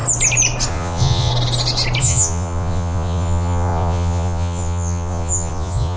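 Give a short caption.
Garden birds, blue tits among them, chirping and calling in short, scattered bursts.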